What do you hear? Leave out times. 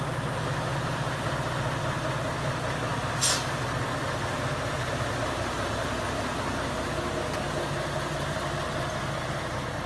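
Bell B40D articulated dump truck's Mercedes OM501LA V6 diesel engine idling steadily.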